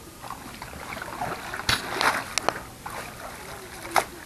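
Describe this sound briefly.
Clothes being hand-washed in a plastic basin: scattered splashes and knocks.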